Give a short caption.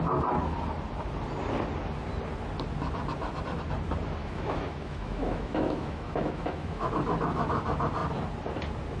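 Graphite pencil scratching across drawing paper in quick back-and-forth strokes.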